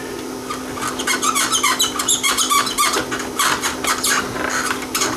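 Cotton swab scrubbed quickly back and forth across the erase head of a Technics RS-676 cassette deck while cleaning the head. It gives a fast run of short squeaks, several a second, from about a second in until shortly before the end.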